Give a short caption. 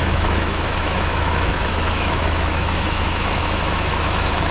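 Vehicle engine idling steadily.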